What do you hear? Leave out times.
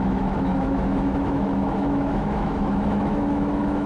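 Race car engine heard from inside the car at racing speed, its pitch climbing slowly as it pulls through each gear.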